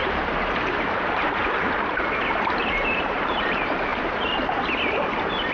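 Running water, like a stream, with short bird chirps over it; it cuts in and cuts out abruptly.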